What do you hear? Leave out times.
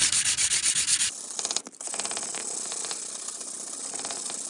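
A steel knife blade being hand sanded with oiled sandpaper wrapped on a block.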